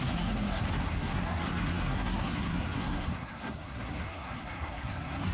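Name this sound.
dump truck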